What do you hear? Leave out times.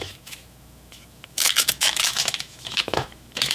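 Pokémon trading cards handled by hand: card stock sliding and rubbing loudly in two spells as the stack is gathered and squared.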